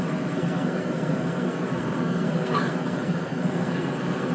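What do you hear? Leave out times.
Distant tracked feller buncher's diesel engine running steadily.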